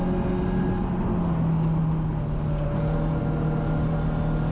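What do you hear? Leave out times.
BMW 318ti Cup race car's four-cylinder engine running hard at high revs.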